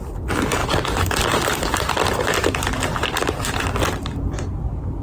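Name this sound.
candy bag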